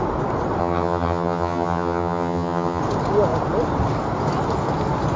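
Hoofbeats of a pair of carriage horses trotting on a sand arena, pulling a driving carriage.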